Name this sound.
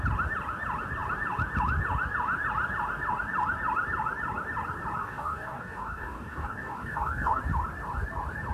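siren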